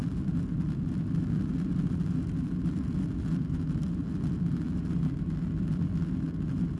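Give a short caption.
Boeing 737 jet engines at takeoff power, heard from inside the cabin during the takeoff roll.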